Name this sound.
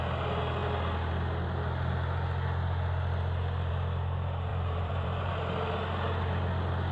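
tractor engine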